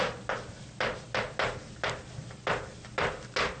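Chalk writing on a blackboard: a quick run of about a dozen sharp taps, roughly three a second, as each chalk stroke hits and drags across the board.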